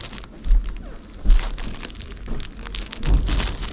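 Plastic packaging of a sealed bedding set crinkling as it is handled, with rustling of folded linens and three dull low thumps from handling.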